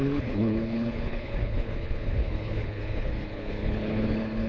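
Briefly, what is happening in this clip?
Triumph Tiger 1200's three-cylinder engine pulling up through the gears.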